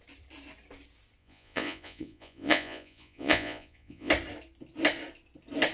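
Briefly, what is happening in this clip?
A kitchen knife cutting through peeled raw tuber into a wooden chopping board.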